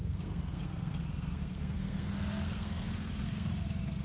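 Small motorcycle engine running along a dirt road close by, over a steady low rumble.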